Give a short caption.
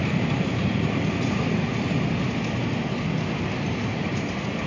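Steady low rumble of an electric commuter train running slowly along the tracks, blended with general outdoor city noise.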